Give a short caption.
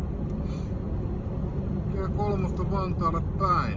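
Steady low road and engine rumble of a car heard from inside its cabin while driving.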